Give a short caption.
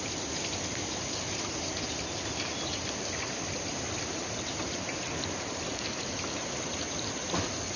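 Steady rush of running water.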